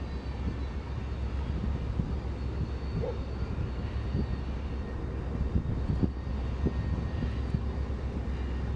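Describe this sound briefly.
A steady low engine drone carrying across open water, with faint higher hums above it and a couple of light clicks.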